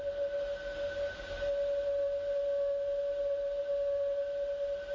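Steam locomotive whistle on La Trochita's narrow-gauge engine No. 101, blowing one long, steady blast at a single pitch: the signal that the train is about to depart.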